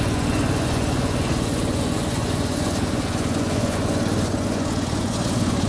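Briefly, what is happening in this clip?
1983 John Deere 214 garden tractor's single-cylinder Kohler engine running steadily and smoothly as the tractor is driven along.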